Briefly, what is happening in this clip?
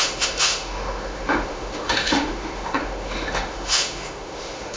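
A few short hissing puffs and clicks from a small aerosol spray can being used on a glued wooden joint, with small wooden parts being handled.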